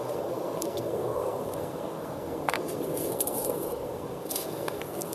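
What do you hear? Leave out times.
Metal clinks as a brass alcohol burner is handled and its snuffer cap is set on to put out the flame.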